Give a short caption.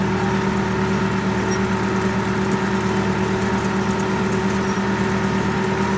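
Tractor engine pulling a hay wheel rake.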